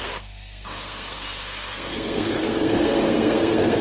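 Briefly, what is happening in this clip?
Airbrush hissing as it sprays paint.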